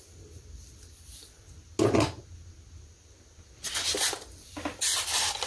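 A single thump about two seconds in as a model part is handled and set down, then a small plastic parts bag rustling and crinkling in the hands from about four seconds on.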